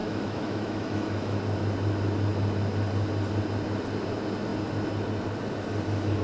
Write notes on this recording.
Recorded inside the reception hall with a Zoom h5. Recorder sitting approx 2 meters high on a ledge. Vending machine has a nice phasing hum.